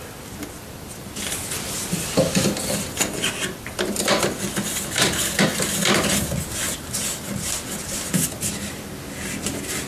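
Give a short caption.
White plastic waste pipe fittings being handled and pushed together under a wash basin.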